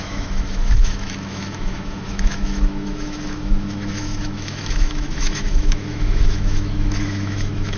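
Small clicks and taps of hands working at the fill port of a hydrostatic transaxle, over a steady low hum.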